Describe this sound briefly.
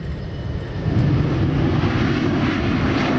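McDonnell Douglas MD-88 airliner landing. Its rear-mounted Pratt & Whitney JT8D engines run quietly with a faint falling whistle through touchdown.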